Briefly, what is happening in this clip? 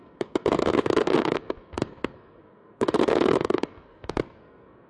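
Aerial firework shells bursting in rapid salvos, each salvo a dense cluster of sharp bangs and crackles.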